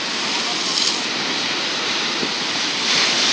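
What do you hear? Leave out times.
Rough, storm-driven sea surf breaking against a concrete seawall in a steady wash.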